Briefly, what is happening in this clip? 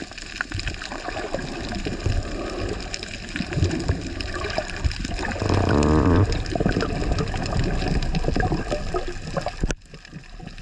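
Water noise picked up by a camera underwater: uneven muffled sloshing and gurgling.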